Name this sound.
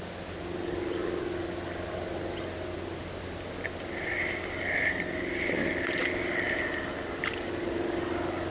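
fishing reel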